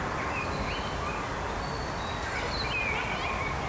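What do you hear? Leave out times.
Outdoor ambience: a steady low background rumble.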